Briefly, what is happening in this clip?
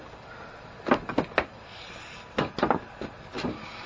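Hand brush scrubbing the charred surface of an oak board, scraping off loose char in short strokes.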